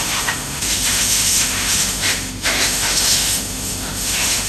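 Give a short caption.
Compressed air hissing from an air-hose nozzle in uneven blasts.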